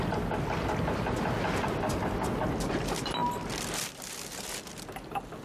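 An engine running with a regular chugging of about five beats a second that drops away after about four seconds, with a single sharp click about three and a half seconds in.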